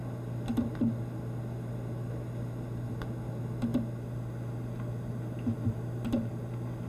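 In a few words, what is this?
computer keyboard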